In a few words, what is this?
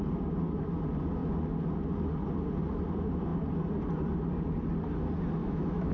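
wind noise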